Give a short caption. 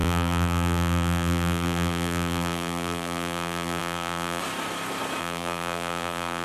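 Tiller-steered outboard boat motor running with the boat underway.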